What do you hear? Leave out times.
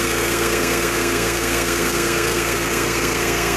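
Craftsman 4-in-1 chipper/shredder yard vacuum running steadily at speed, its small gas engine humming evenly under a rush of air through the vacuum.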